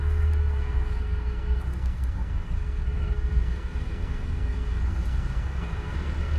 Binckhorst, Laak, The Netherlands - Dialtone
dialtone of phone in phone booth recorded with DPA mics and Edirol R-44
2 March 2012, 17:30